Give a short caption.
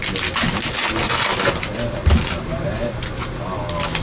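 Glossy trading cards being handled and slid against one another.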